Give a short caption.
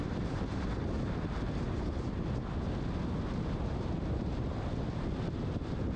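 Steady road and wind noise from a car driving at freeway speed, with wind rumbling on the microphone.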